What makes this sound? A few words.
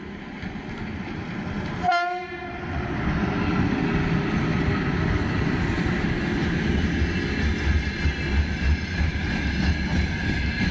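freight train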